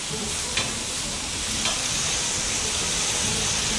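Zucchini slices sizzling on a hot ridged grill pan, a steady hiss, with a couple of light clicks of metal tongs about one and two seconds in as the slices are turned.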